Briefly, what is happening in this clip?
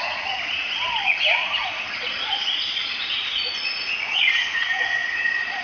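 Several birds calling and chirping over one another: repeated short upward-sweeping calls and clear whistled notes, over a steady high hiss.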